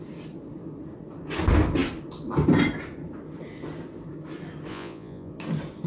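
A heavy thud about one and a half seconds in, then a lighter knock about a second later, amid low kitchen room noise.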